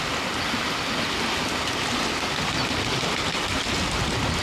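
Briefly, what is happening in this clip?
Steady open-air noise of wind and water on a stony shore at low tide.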